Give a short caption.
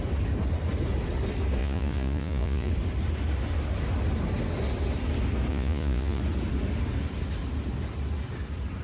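Freight train of covered hoppers and boxcars rolling steadily past close by: a continuous heavy rumble of the cars, with steel wheels running on the rails.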